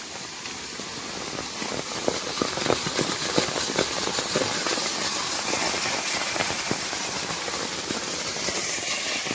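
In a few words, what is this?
rain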